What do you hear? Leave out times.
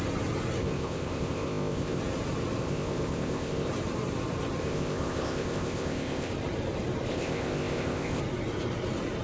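Combine harvester running steadily while cutting and threshing soybeans, heard from inside the cab: a constant engine and machinery drone with a strong low hum.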